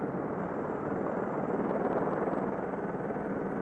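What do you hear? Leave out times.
Heli-ski helicopter running at very close range, a loud steady rush of rotor and engine noise.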